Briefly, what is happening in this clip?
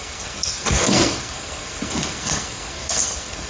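Hand-handling noises of parts and tools.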